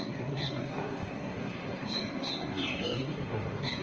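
A bird chirping: two short chirps near the start, then a quick run of chirps in the second half, some sliding down in pitch, over a steady background hiss.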